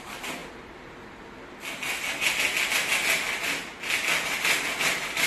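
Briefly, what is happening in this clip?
Hand saw cutting through a laminate flooring trim strip with quick back-and-forth strokes.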